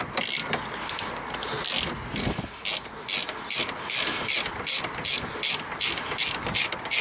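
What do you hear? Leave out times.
Ratchet clicking as it winds out the lower slide bolt of a Mini rear brake caliper.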